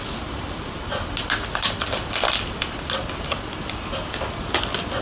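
Small cut-open plastic candy-kit sachet crinkling as it is handled and squeezed out over a plastic tray, a scatter of light crackles and clicks, the busiest about one and a half to two and a half seconds in.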